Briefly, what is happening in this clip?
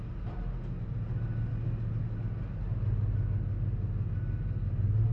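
A pickup truck engine running steadily under load as the truck drives forward out from under a round hay bale strapped and chained to a pallet, pulling the bale off its bed.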